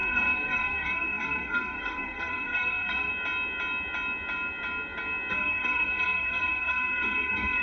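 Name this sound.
crossing bell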